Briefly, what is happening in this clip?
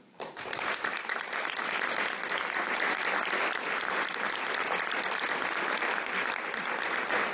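An audience applauding.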